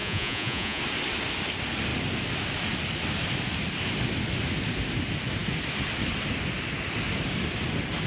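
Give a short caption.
Ocean surf breaking and washing in, with wind buffeting the microphone in a steady low rumble.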